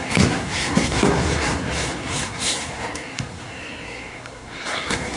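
Chinese cleaver slicing through raw pork belly on a wooden chopping block: the blade rubs through the meat and knocks on the wood twice in the first second and a half, then softer rubbing as the cut slices are handled.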